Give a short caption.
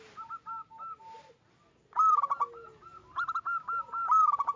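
Zebra dove (perkutut) singing.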